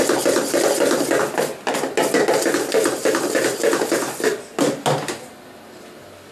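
Hand whisk beating cake batter in a metal mixing bowl, the wires clicking and knocking against the bowl in a quick, uneven rhythm. It stops about four and a half seconds in.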